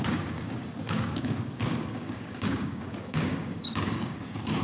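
Basketball dribbled on a wooden gym floor, in irregular bounces, with players' sneakers squeaking and feet running on the court, echoing in a large gym.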